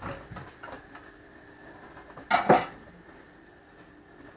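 Ceramic dinner plate knocking against other crockery as it is taken from a kitchen cupboard: a few light knocks, then one loud sharp clink about halfway through.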